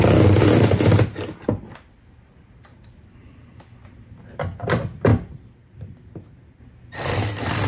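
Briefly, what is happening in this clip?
Milwaukee M12 cordless ratchet running in two bursts as it tightens the taillight's two 10 mm bolts into plastic mounts.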